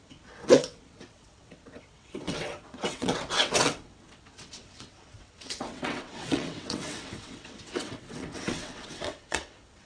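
Cardboard kit box being opened by hand: a sharp knock about half a second in, then spells of cardboard rubbing and scraping as the outer sleeve slides off an inner box, with a short tap near the end.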